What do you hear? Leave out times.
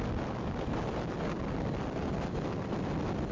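Wind rushing over the microphone of a moving motorcycle, a steady noise strongest in the low end, with the ride's road and engine noise blended in.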